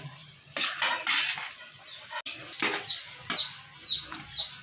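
A few sharp metal clinks of kitchen utensils against steel cookware, then, from about three seconds in, a bird calling over and over with short high falling chirps, about two a second.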